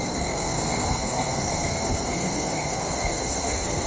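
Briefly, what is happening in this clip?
Railway level-crossing warning bell ringing steadily while the crossing is closed, over insects buzzing high and steady. A low rumble sits underneath.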